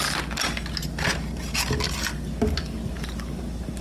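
Rustling of torn cardboard and plastic blister packaging as small plastic toy pieces are taken out, with a sharp click about half a second in and a few lighter clicks and taps over the next two seconds.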